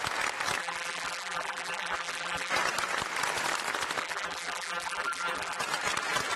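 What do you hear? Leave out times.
Theatre audience applauding, dense and steady clapping that holds throughout.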